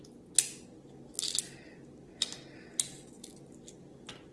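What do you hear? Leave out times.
Boiled shellfish shell being cracked and peeled apart by hand: irregular sharp cracks and crackles.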